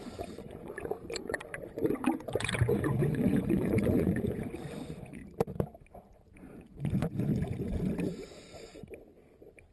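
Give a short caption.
Scuba diver's regulator breathing underwater.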